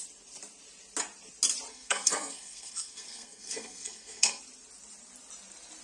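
A spoon knocking and scraping against a frying pan as onions and freshly added tomatoes are stirred in hot oil, over a faint steady sizzle. The knocks come irregularly, the sharpest about four seconds in, and fewer come near the end.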